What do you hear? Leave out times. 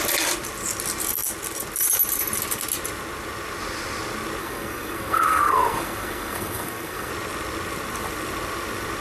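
A tobacco pipe being lit with a lighter: a few sharp lighter clicks.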